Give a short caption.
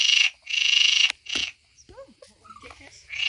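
Frogs croaking at a pond.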